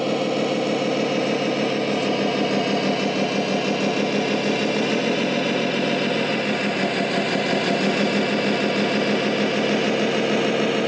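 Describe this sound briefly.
Diesel engine sound of an RC model Kirovets K-700 tractor running steadily under a light load.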